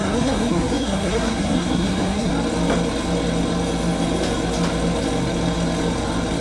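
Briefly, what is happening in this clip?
Steady hum of a window-type air conditioner running.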